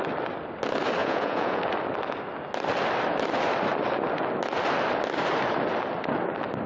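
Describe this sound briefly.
Fireworks going off in a dense, continuous barrage.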